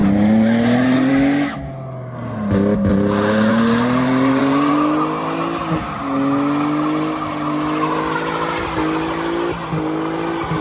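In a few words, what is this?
car engine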